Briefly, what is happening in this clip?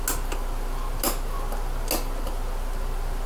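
About half a dozen sharp, irregularly spaced clicks as the dial of a Panasonic mechanical 24-hour timer switch is turned by hand, with a low steady hum underneath.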